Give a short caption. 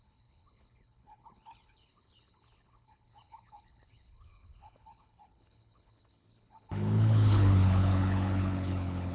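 Steady insect drone with scattered bird chirps.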